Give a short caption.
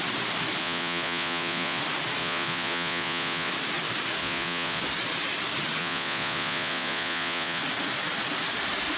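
A rocky creek rushing over small waterfalls and sheets of bedrock.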